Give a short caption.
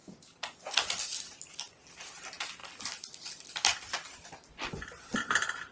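Kittens playing: paws scrambling and scratching on a cardboard scratcher and carpet, with irregular rustles, scrapes and small knocks.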